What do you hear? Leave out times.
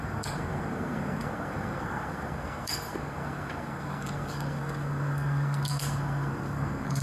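Close-up mouth sounds of eating seafood boil: chewing and wet smacks.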